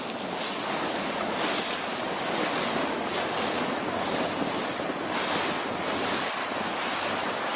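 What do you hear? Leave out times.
Motorboat under way: wind buffeting the microphone and water rushing past the hull.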